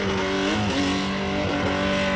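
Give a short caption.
SUV engine held at high revs while drifting, with tyres squealing against the asphalt.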